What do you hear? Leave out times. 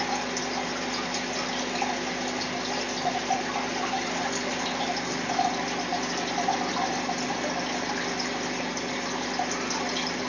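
Aquarium water circulating: a steady trickling, bubbling splash of filter or aerator water at the tank surface, over a faint constant electrical hum from the pump.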